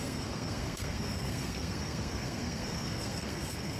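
Steady outdoor hiss with a continuous high-pitched insect drone, faint eating sounds from chewing and hands working the meat, and one sharp click about a second in.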